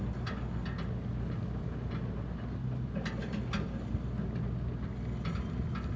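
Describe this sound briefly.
Hitachi Zaxis 50 mini excavator's diesel engine running steadily at idle, with a few light clicks and rattles.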